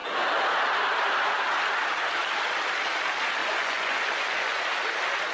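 Large studio audience applauding and laughing in response to a punchline, breaking out a moment in and holding at a steady, even level.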